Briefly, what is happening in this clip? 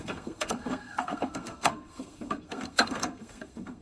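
Scattered clinks, knocks and scraping of metal hand tools and compressor fittings being loosened and handled, with quiet stretches between.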